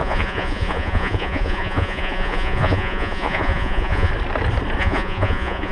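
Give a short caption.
Mountain bike riding a leaf-strewn woodland singletrack: wind rumbling on the action camera's microphone, with frequent sharp clicks and rattles from the bike and tyres over the rough ground.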